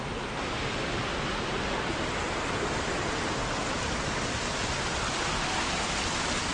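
Small stream of muddy runoff water cascading down over rocks and stones, a steady rushing of water.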